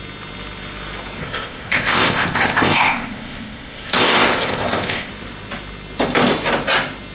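Steel tools and bar knocking and clattering against a steel-topped workbench and vise in three bursts, with one sharp clank a little past the middle the loudest.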